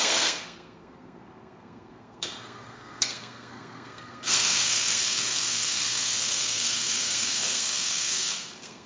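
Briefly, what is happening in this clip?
Commercial espresso machine's steam wand opened and blowing steam in two hissing blasts.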